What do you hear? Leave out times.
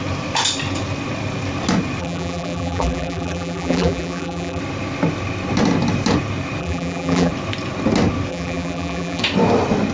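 A low steady hum under a stir-fry in a wok.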